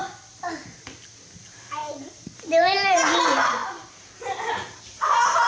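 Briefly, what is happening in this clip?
Children's voices: high-pitched shouts and cries in short bursts, with nothing said clearly.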